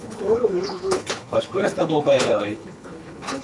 Hradištko, Czech Republic - u kukulinka
Střední Čechy, Česko, European Union, 17 May 2013